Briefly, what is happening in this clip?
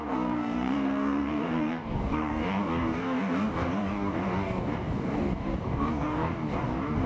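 A 2017 Kawasaki KX250F's single-cylinder four-stroke engine, heard from on the bike, revving up and down again and again as the throttle is worked and the motocross bike is ridden over dirt.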